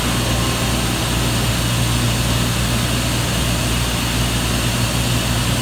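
Bridgeport VMC 1000 CNC vertical machining centre standing powered up with no cutting, giving a steady electrical hum with a low drone and a hiss of fans.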